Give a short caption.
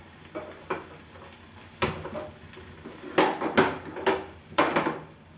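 Steel kitchen utensils clinking and knocking: a spoon against a steel bowl and pans set down on the gas stove.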